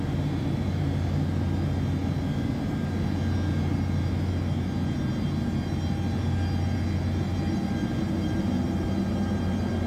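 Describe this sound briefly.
Korail electric locomotive hauling a passenger train slowly past a platform: a loud, steady machine hum with a strong low drone and several steady whining tones above it.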